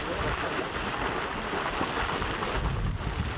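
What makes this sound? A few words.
wind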